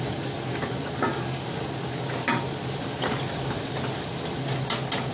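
Semolina cutlets sizzling steadily in hot oil in a kadhai, with about four light clinks of a steel slotted spoon against the pan as the cutlets are lifted out.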